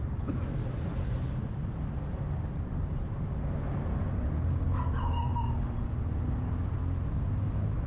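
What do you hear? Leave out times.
Steady city road traffic: cars running along a busy boulevard.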